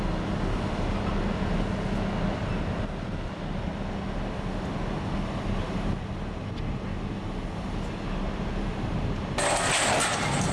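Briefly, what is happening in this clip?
Steady low hum and rumble of the ship's crane and harbour machinery while it holds a Caterpillar 793 haul truck.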